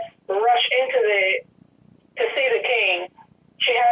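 A person speaking over a telephone line, the voice thin and narrow, in three short phrases with brief pauses between them.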